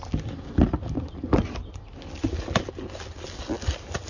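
Cardboard packaging of an air filter being handled and pried open: irregular knocks and taps with rustling, the loudest knocks about a half and one seconds in.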